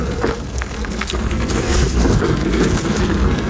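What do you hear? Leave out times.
Wind rumble on a ride-mounted camera microphone mixed with the rattle and clatter of a full-suspension mountain bike (2018 Rocky Mountain Altitude) rolling fast downhill over a rough dirt trail.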